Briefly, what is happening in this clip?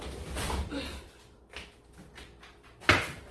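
Household tidying sounds.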